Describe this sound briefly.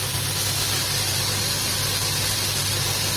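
Chicken pieces sizzling in a frying pan, turned with kitchen tongs, a steady frying hiss.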